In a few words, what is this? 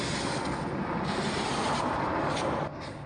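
torch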